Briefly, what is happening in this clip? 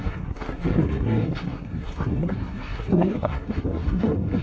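Hooves of a three-year-old gelding at a walk on dry dirt and grass, a steady run of clip-clop footfalls, with wind buffeting the microphone.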